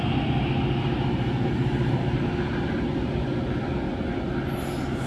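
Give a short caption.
Metrolink commuter train of bilevel coaches rolling past and drawing away.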